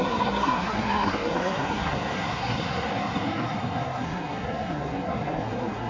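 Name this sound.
fire engine siren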